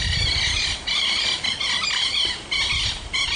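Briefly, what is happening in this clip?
Beagles giving tongue on a rabbit's scent: a string of high-pitched yelping cries with short breaks between them.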